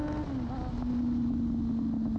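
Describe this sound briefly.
Motorcycle engine pulling hard through the gears.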